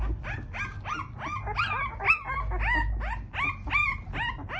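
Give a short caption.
A litter of two-week-old pocket bully puppies crying.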